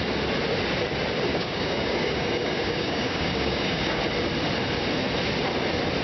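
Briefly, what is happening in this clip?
Grain train hopper wagons rolling past: a steady, loud rumble of steel wheels on the rails with clickety-clack over the joints and faint wheel squeal on the curve.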